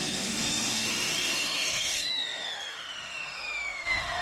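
Festool track saw running at full speed through a cut, then released about two seconds in, its motor whine falling steadily as the blade spins down.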